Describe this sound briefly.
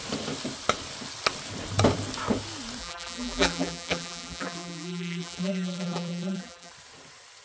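Sliced onions and chopped greens sizzling in a frying pan on a gas stove, stirred with a wooden spatula that knocks and scrapes against the pan many times.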